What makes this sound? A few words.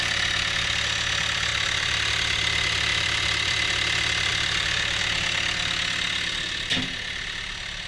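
skid steer engine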